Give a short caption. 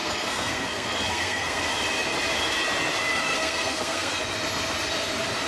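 Double-stack container train's loaded well cars rolling past: a steady rumble and clatter of steel wheels on the rails, with thin, wavering high-pitched whining tones running through it.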